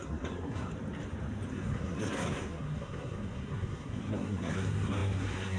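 Moving vehicle heard from inside the cab: a steady low rumble of engine and tyres on a concrete road, with brief louder swells about two seconds in and again near the end.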